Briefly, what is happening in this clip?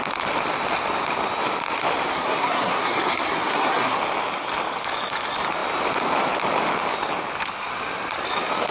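Electric 1/10-scale RC touring car heard from its own onboard camera: a Hobbywing V10 21.5T brushless motor and gear drive whining, the pitch rising and falling with speed, over steady tyre noise on asphalt. Sharp knocks from bumps come now and then.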